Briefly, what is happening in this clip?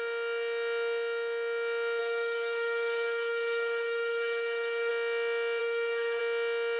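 Werden Electric B-115 omnidirectional warning siren sounding the steady Full Alert signal: one loud, unwavering held tone rich in overtones.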